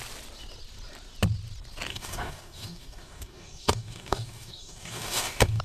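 Irregular snaps and crackles of twigs and dry leaf litter on a forest floor, like slow footsteps or branches being handled, with a few faint bird chirps in the background.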